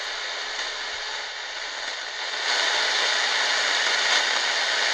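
Tecsun GR-138 shortwave radio's speaker giving out a steady static hiss as the dial is tuned between stations. The hiss gets louder about two and a half seconds in.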